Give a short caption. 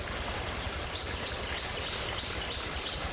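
A steady, high-pitched trilling from insects.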